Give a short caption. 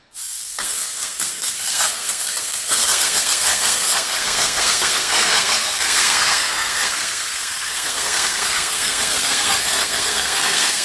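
Broco BR-22 Plus exothermic cutting torch: two short bursts.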